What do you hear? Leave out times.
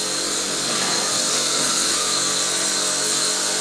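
Narrow-gauge steam locomotives blowing off steam at their safety valves: a steady hiss over a low hum.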